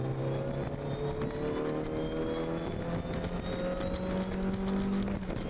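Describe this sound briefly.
Mazda MX-5's four-cylinder engine under hard acceleration on track.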